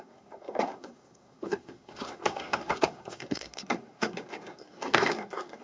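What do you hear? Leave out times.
Handling clatter from taking apart a Tektronix TDS744A oscilloscope: a screwdriver working screws in the metal chassis, and circuit boards and metal panels clicking and rattling as they are lifted.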